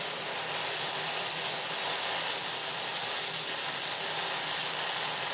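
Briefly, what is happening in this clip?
MIG welding arc crackling steadily as a bead is run along a steel I-beam.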